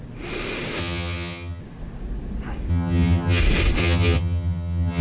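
A man breathing into a close microphone, with a short chuckle through the nose, four or five quick puffs, about three and a half seconds in.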